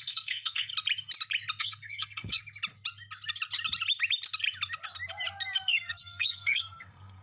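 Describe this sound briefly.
Malaysian pied fantail singing.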